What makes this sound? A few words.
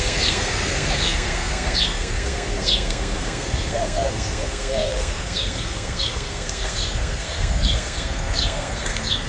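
bird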